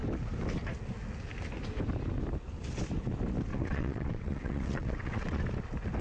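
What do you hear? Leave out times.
Wind buffeting an action camera's microphone during a mountain-bike ride on a Scott Spark RC, with scattered knocks and rattles from the bike over the trail.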